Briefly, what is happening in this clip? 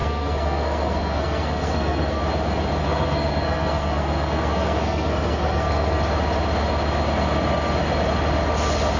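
Locomotive-hauled passenger train, a Transport for Wales set of coaches, rolling slowly through the platform with a steady low hum and the run of its wheels.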